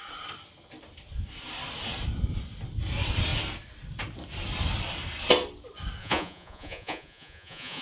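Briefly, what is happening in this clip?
Utility knife blade scoring Hardie cement board along a metal straightedge: a long series of irregular scraping strokes as the blade is drawn through the same groove again and again to deepen it before the board is snapped.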